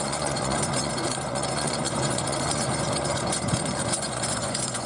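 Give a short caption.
Micro Drill auger rig's engine running steadily under load while its solid-stem auger turns in the hole, with grinding and rattling from the drill string.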